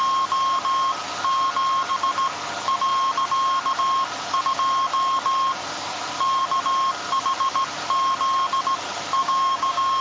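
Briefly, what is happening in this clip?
Morse code keyed by hand on a telegraph key, heard as a beep of about 1 kHz in long and short dashes and dots. Under it is the steady hum and whine of the 1924 Alexanderson alternator running to transmit on call sign SAQ.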